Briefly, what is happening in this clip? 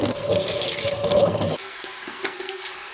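Tap water running and splashing into a stainless steel sink and across a wet countertop.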